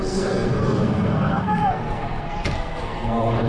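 A basketball bouncing on a hardwood court during wheelchair basketball play, with one sharp bounce standing out a little under three seconds in.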